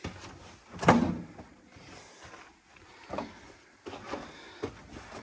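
Irregular footsteps crunching and scraping on loose rock and rubble along a mine drift, with the loudest step or knock about a second in and a few lighter ones later.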